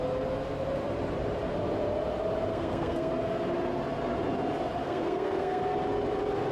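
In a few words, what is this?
tram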